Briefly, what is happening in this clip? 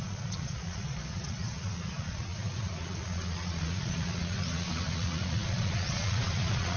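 Steady high-pitched insect drone in the forest canopy.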